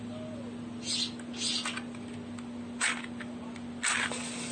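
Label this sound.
match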